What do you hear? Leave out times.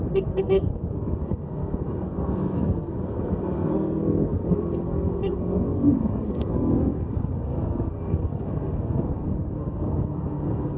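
KTM Duke motorcycle's single-cylinder engine running under way, its pitch shifting as the rider speeds up and eases off.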